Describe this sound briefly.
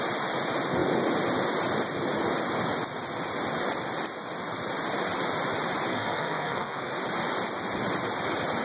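Heavy rain falling steadily, a constant even hiss of downpour.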